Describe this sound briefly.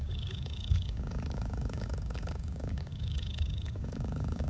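Domestic cat purring steadily, the low rumble rising and falling in a regular cycle with each breath.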